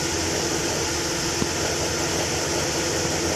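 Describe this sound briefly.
Steady background machine hum, even and unchanging.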